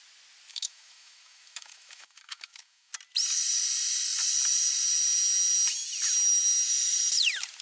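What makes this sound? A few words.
cordless drill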